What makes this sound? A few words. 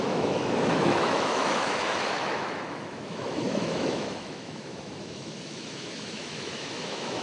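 ocean surf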